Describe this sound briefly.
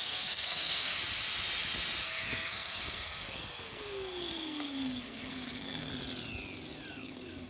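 Angle grinder with a thin cutting disc cutting through a metal bar held in a vise.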